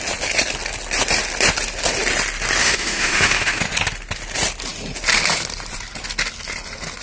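Paper and plastic wrapping around bundles of safety matchboxes crinkling and rustling as they are handled and unwrapped. There are a couple of sharper crackles, about one and a half seconds in and again about five seconds in.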